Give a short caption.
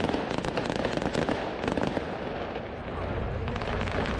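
Aerial fireworks display: a rapid, irregular series of shell bursts, bangs and pops throughout, with three stretches of steady hiss between them.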